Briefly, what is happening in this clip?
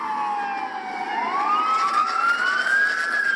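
Several police car sirens wailing at once, their pitches rising and falling slowly and overlapping one another.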